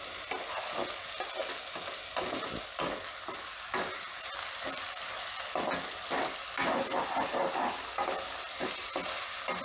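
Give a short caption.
Chopped onion, spring onion and green garlic sautéing in hot oil in a nonstick pan: a steady sizzle, with a spatula scraping and knocking against the pan as it is stirred.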